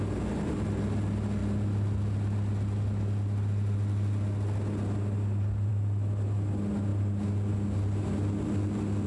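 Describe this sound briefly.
Cabin sound of a DHC8-Q400 turboprop's two Pratt & Whitney PW150A engines going to takeoff power.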